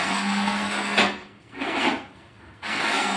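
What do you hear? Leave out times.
Small electric motor and gears of a remote-control toy car whirring in several bursts.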